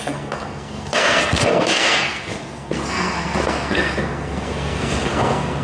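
A sudden thud with a clatter about a second in, then quieter handling and rustling noise.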